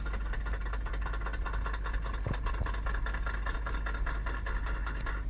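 Westerstrand impulse clock's movement ticking faintly and rapidly, several steps a second, as 24-volt pulses from the control circuit drive the minute hand forward to advance the clock an hour. The ticking stops shortly before the end, with a low mains-like hum underneath.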